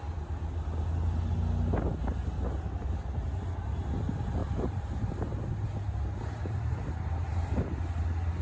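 KiHa 189 series diesel multiple unit pulling away from a platform, its diesel engines running under load with a low, steady drone that swells about a second in. Wind buffets the microphone now and then.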